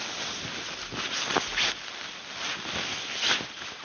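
Nylon shell of a down sleeping bag rustling and swishing as it is handled and pushed into place. The swishes are irregular, with the loudest about one and a half seconds in and again about three and a half seconds in.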